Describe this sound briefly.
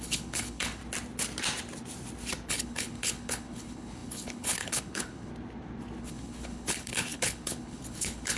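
Tarot deck being shuffled by hand.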